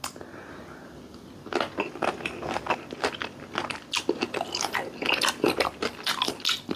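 Close-up chewing of a mouthful of crunchy raw fruit coated in shrimp-paste sauce: a quiet start, then a rapid, irregular run of crunches from about one and a half seconds in.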